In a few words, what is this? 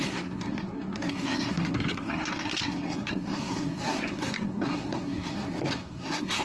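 battery handling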